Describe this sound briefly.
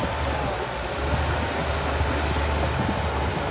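Shantui DH17C2 bulldozer's diesel engine running steadily.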